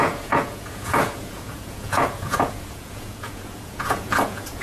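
Kitchen knife dicing garlic on a cutting board: sharp, irregular taps of the blade striking the board, about seven of them.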